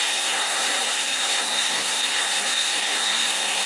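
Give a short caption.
Hand-held hair dryer blowing steadily: a continuous rush of air with a thin, steady high whine from its motor.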